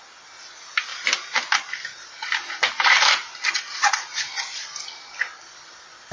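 Thin plastic bottle crinkling and clicking as it is handled off-screen, a run of sharp crackles over a few seconds. Near the end, a single soft thump of something set down on the table.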